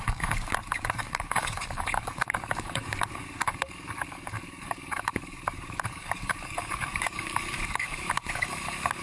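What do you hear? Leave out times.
Yamaha YZ450F dirt bike's four-stroke single-cylinder engine running on a rough dirt trail.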